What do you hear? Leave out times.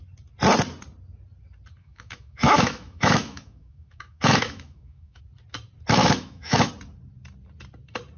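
Pneumatic impact wrench driving the bolts of a gearbox bearing-cover flange in short bursts, about ten quick rattles, mostly in pairs.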